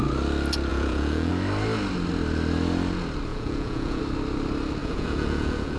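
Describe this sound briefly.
Motorcycle engine running as the bike is ridden.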